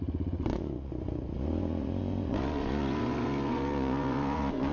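Yamaha Raptor 700R ATV's single-cylinder engine, breathing through an aftermarket Monster exhaust and FCI intake: loping at low revs with a quick throttle blip about a second in, then revving up and pulling hard and steady from about halfway, with a brief dip in revs near the end.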